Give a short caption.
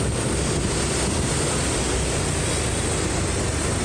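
Wind buffeting the microphone on a moving motor scooter, over a steady low rumble of engine and road noise.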